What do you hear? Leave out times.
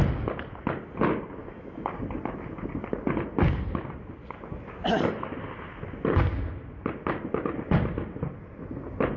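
Aerial firework shells bursting in a dense, continuous barrage: overlapping bangs and crackling.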